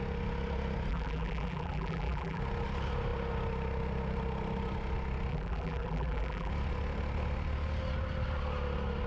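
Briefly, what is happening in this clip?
Mini Indy race car's engine running steadily at speed, heard from on board over a heavy low rumble. Its pitch drifts gently up and down through the corners.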